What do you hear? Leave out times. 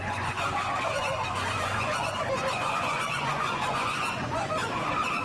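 A flock of flamingos calling all at once, many honking calls overlapping in a steady, unbroken din.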